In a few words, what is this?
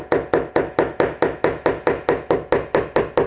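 hammer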